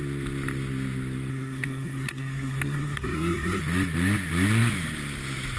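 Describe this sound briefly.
Arctic Cat Z1 Turbo snowmobile's turbocharged four-stroke twin running under way.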